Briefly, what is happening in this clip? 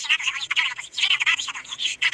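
A person's voice talking almost without a break, thin and tinny as if over a telephone line, with no low end.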